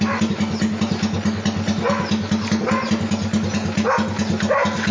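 Yamaha Sniper 135's single-cylinder four-stroke engine idling steadily with an even, rapid beat, cutting off suddenly near the end.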